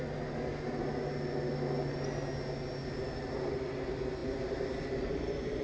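Aosenma CG035 quadcopter's brushless motors and propellers humming steadily, with a high whine that steps up in pitch about halfway through.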